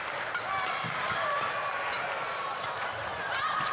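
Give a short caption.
Badminton rally: repeated sharp clicks of rackets striking the shuttlecock and players' court shoes squeaking on the floor.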